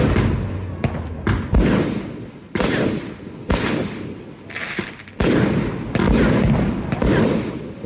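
Aerial firework shells bursting, a sharp bang about once a second, each trailing off in a long echoing rumble.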